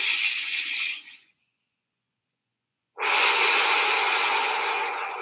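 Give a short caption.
A man taking maximal deep breaths.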